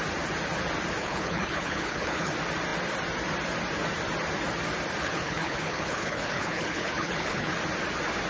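A loud, steady, unbroken rush of water, with no separate splashes or knocks standing out.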